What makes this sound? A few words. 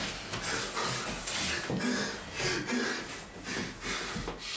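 table knocks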